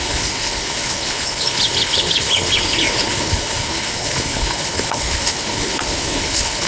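A songbird sings one short phrase of quick, falling notes about one and a half seconds in, over a faint steady outdoor hiss. Two sharp clicks, the loudest sounds, come near the end, about a second apart.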